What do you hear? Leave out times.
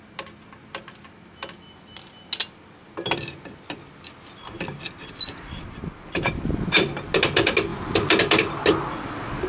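Sharp metallic clicks and clinks of a rear drum brake's springs and shoes being worked by hand.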